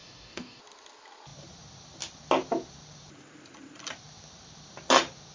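A few short, sharp metal clicks and clacks as a screwdriver works on a chainsaw and a metal plate is lifted off its body. The loudest, a single clack about four and a half seconds in, comes as the plate is laid down on the wooden bench.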